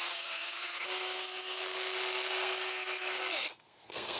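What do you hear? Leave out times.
Bosch angle grinder running and grinding down a metal blade held in locking pliers, a steady high whine with a harsh hiss.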